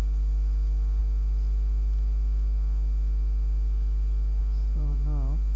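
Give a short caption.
Loud, steady electrical mains hum with a stack of overtones, picked up by the recording chain.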